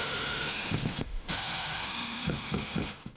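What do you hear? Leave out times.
Cordless DeWalt drill driving a screw through a metal transition track into the floor.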